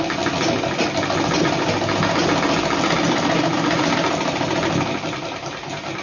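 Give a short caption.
Domestic sewing machine running, its needle stitching a seam through layered fabric with a fast, even mechanical chatter.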